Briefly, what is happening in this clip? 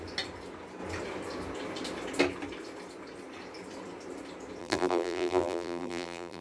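Steel ladle stirring a runny, ghee-rich gram-flour and sugar-syrup batter (Mysore pak) in a metal pan.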